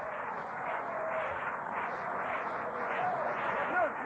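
Audience applauding, with a few scattered voices calling out, heard on an old cassette tape recording.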